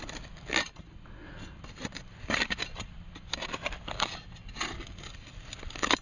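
Shovel blade cutting and scraping into soil while digging out a metal detector signal: a string of short, sharp scrapes, bunched around two and a half and four and a half seconds in.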